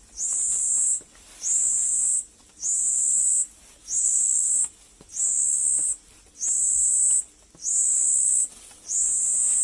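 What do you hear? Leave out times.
An insect calling.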